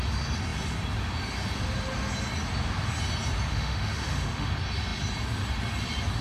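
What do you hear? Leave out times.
Union Pacific oil tank train rolling past, a steady low rumble of wheels on rail.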